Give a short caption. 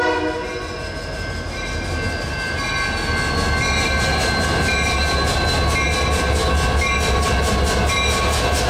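Diesel freight train running with a steady rumble.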